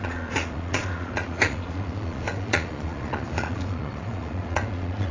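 Rice-flour dough being mixed and kneaded by hand in a stainless steel bowl, with irregular sharp clinks and knocks against the steel bowl, about a dozen, spaced unevenly.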